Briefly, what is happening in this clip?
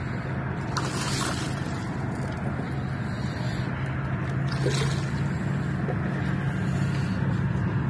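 Steady low hum of a boat motor running, under a wash of wind and water noise, with a few brief faint knocks.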